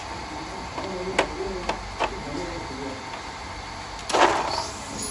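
Metal rhinestone hairpins clicking as they are handled in a wooden rack: three sharp clicks in the first couple of seconds, then a louder clatter about four seconds in. Faint voices are in the background.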